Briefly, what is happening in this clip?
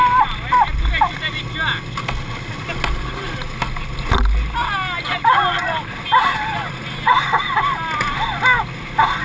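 Wheels of a barrel-bodied gravity kart rolling down an asphalt road, a steady rushing noise with wind on the microphone.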